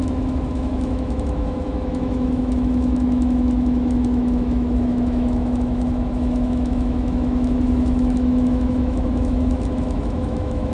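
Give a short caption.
Car interior noise while cruising at steady highway speed: a steady droning hum over a low road rumble.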